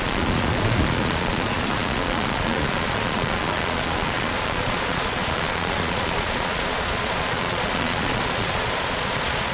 rain thunder rumbling
rain, rumbling, thunder